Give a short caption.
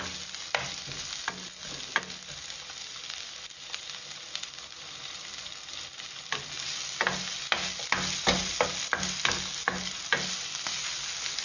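Chopped green bell pepper sizzling in oil in a frying pan while a wooden spoon stirs and scrapes it, with a steady hiss and many short clicks of the spoon against the pan.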